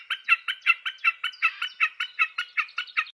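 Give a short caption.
A snipe calling.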